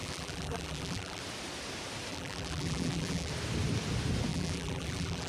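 Steady outdoor hiss with wind gusts rumbling on the microphone, starting about two and a half seconds in and coming and going.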